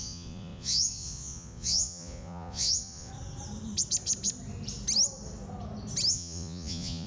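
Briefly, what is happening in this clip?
Purple sunbird calling.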